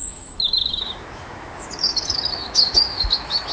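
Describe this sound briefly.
Small birds chirping in many short, high calls over a steady outdoor hiss.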